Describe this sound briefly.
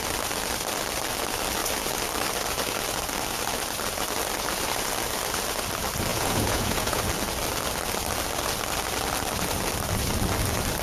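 Heavy rain falling steadily and pattering on nearby surfaces, a dense hiss with fine crackle.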